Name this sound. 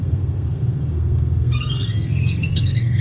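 monkey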